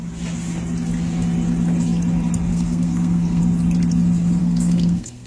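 Misting pump running with a steady hum while water sprays and patters on the leaves, then the pump cuts off suddenly about five seconds in.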